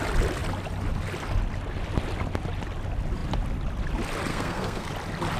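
Small motorboat running across open water: a steady motor hum under the rush of water along the hull.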